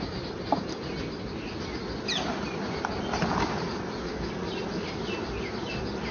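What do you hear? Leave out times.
Honey bees buzzing in a steady hum from the open hive as a frame is lifted out, with a couple of light clicks. Birds call over it.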